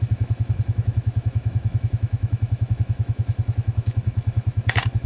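Small vehicle engine idling with a fast, even beat, cutting off right at the end. A short sharp click about five seconds in.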